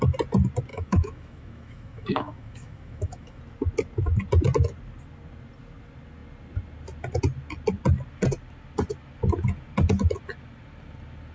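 Typing on a computer keyboard in short bursts of quick key clicks, with pauses of a second or two between bursts.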